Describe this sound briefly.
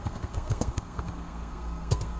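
Typing on a computer keyboard: a fast, uneven run of key clicks, over a faint steady hum.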